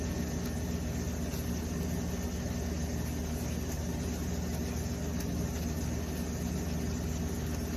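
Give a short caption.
A steady, unchanging low mechanical hum with several fixed pitches, like a motor running continuously.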